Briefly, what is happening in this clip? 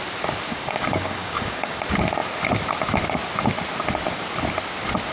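Footsteps through storm debris of broken branches and leaves.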